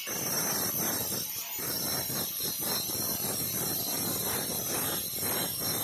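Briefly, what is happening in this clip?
Hand-held angle grinder with an abrasive disc grinding the edge of a granite stair tread to shape a rounded molding: a loud, steady grinding screech as the disc rubs the stone.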